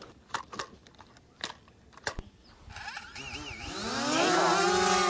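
A few faint clicks, then a small quadcopter drone's motors start suddenly about halfway through and spin up, their propeller whine rising in pitch and then holding steady as it is readied for a hand launch.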